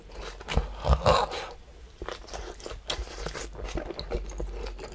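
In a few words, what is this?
chewing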